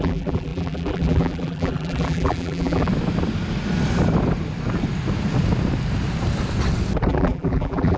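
Wind buffeting the camera microphone on a moving Honda Forza 300 scooter, a loud, gusty rumble mixed with the scooter's running and road noise. The hiss changes abruptly about seven seconds in.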